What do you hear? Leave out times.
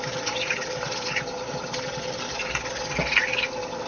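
Toothbrush scrubbing teeth in irregular short strokes, over a steady hum.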